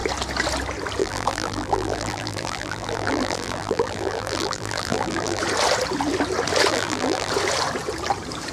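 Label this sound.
wading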